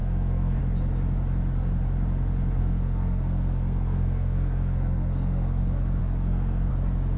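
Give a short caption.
Steady low engine drone of an airport apron bus, heard from inside the bus.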